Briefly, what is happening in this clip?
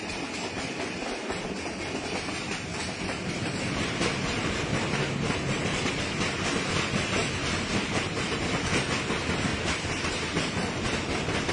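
Pakistan Railways Meher Express passenger train running along the track, heard from on board.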